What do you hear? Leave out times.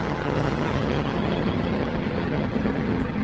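Heavy road traffic: diesel semi-trucks, a tipper truck and cars passing in a steady stream, their engine notes mixed with continuous tyre noise.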